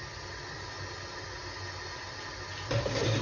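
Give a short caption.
Dishes and cutlery clattering and clinking as they are handled at a kitchen sink.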